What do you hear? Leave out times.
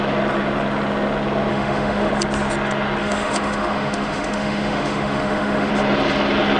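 Light helicopter in slow flight while towing a pulling line for power-line stringing, its turbine and rotor making a steady, loud drone.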